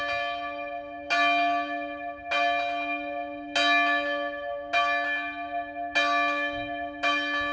Bruxelles, Rue du melon, les cloches de la Paroisse Sainte Marie / Brussels, Saint Marys Church, the bells.
Vorst, Belgium